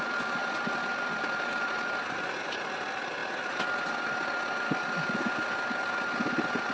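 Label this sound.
heat gun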